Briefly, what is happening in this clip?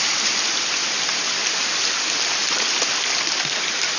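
Shallow stream running over rocks, a steady rush of water.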